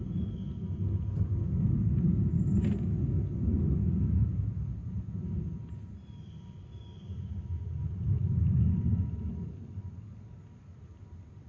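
A low rumble that swells and fades twice, with a single sharp click about three seconds in.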